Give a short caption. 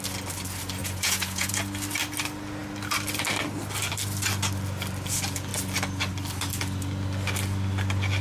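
A plastic washing-machine ring clattering and scraping on concrete as a small dog paws and chews at it.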